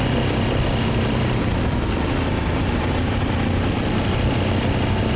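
ATV engine running steadily at cruising speed, mixed with an even rush of tyre and wind noise on a gravel road.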